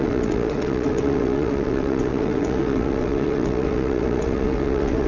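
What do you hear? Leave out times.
Steady background hum with hiss, carrying one constant mid-low tone, and scattered faint sharp clicks of a computer mouse being clicked while editing on screen.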